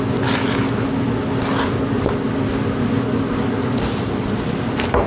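A metal spoon stirring and scraping crumbly flour-and-egg dough in a stainless steel bowl: several soft scrapes and two sharp clinks of metal on the bowl. A steady hum runs underneath.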